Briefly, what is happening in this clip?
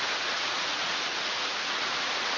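Waterfall pouring and splashing over rock right beside the microphone: a loud, steady rush of falling water.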